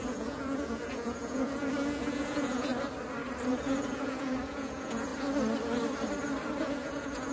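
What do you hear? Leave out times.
Many honeybees buzzing together in a steady, wavering hum, with a few louder swells as single bees pass close.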